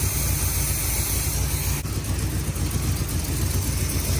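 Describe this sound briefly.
Oldsmobile 403 V8 running at idle on a stock four-barrel Quadrajet carburetor, with a choppy, uneven idle: the bone-stock carburetor does not suit the engine.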